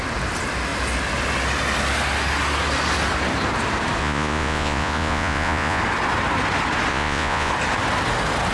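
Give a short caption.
City road traffic.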